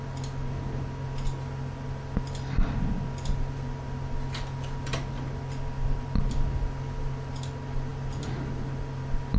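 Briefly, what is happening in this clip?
Computer mouse buttons clicking, single irregular clicks, over a faint steady electrical hum.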